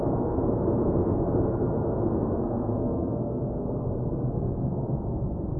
Düsseldorf, Airport, starting field
At the airport close to the starting field. Tghe sound of the starting and lift off of a plane in the afternoon.
soundmap nrw - social ambiences and topographic field recordings